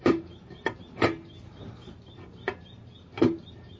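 Five sharp, irregularly spaced knocks and clacks of metal parts from work on a GY6 scooter engine's CVT transmission case, each with a short ring.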